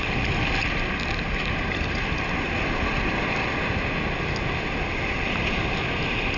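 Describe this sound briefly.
Sea water lapping and sloshing right at the microphone of a camera held at the surface, steady and fairly quiet, with some wind on the microphone.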